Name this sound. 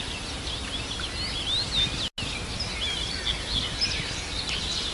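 birds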